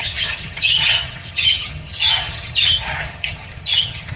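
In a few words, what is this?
rooster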